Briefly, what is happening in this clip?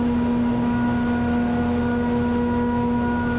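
Steady loud drone of running machinery in an ammonia refrigeration plant: a constant rushing hum with a steady pitched whine held at one pitch throughout.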